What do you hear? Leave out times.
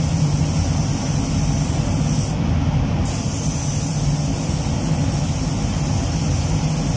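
Compressed-air spray gun hissing steadily as clear coat is sprayed, over the steady low rumble of the spray booth's ventilation.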